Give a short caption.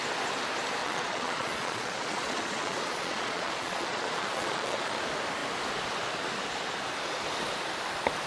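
Mountain stream rushing over rocks in a steady, unbroken hiss.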